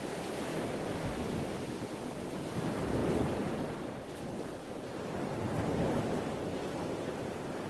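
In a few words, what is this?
ocean waves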